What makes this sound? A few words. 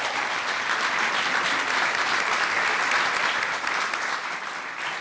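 applause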